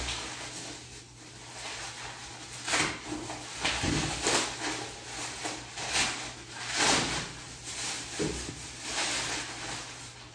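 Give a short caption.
Crumpled packing paper and plastic wrap rustling and crinkling in irregular handfuls as it is pulled apart and pushed aside, with a few dull knocks.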